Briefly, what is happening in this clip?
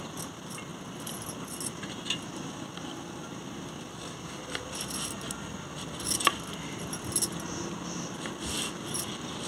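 Kitchen knife chopping onion on a round wooden cutting board: scattered sharp taps at an uneven pace.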